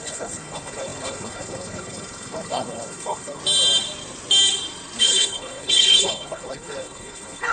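A vehicle horn honks four short times in quick succession, about two-thirds of a second apart, over steady street traffic and people talking.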